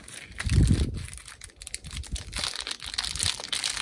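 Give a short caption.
Wind buffeting the microphone.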